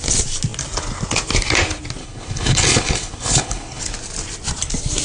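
Paper banknotes rustling and a clear plastic cash envelope crinkling as hands handle bills and open a budget binder's ring pocket, in irregular short rustles with the sharpest about one and a half and two and a half seconds in.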